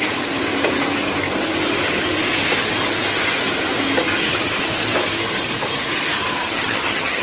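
Chicken karahi sizzling and bubbling in a hot pan just after stock is poured in, with a spatula stirring through it. A steady hiss with a few faint ticks.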